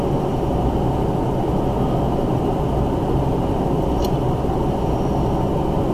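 Steady low rumble of background noise, even throughout, with one faint click about four seconds in.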